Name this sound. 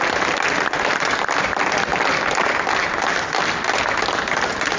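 applause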